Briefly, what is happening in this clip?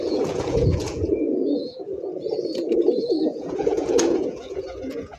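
A flock of domestic pigeons cooing together in a continuous low murmur.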